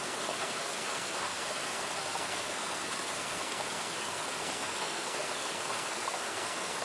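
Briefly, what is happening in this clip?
Steady rushing water, an even unbroken hiss with no pauses or changes.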